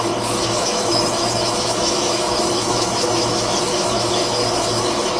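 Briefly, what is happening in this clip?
Hot air rework station blowing a steady stream of hot air onto a small chip on an iPhone logic board, reflowing the solder to set the chip down. It is a continuous airy hiss with a steady hum under it.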